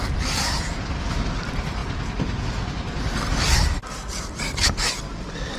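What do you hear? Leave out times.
Steel cleaver slicing raw salmon fillet and knocking down onto a wooden chopping block, with scraping strokes and a few sharp knocks.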